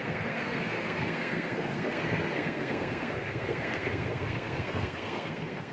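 Sea surf washing steadily, a constant hiss, with wind gusting over the microphone.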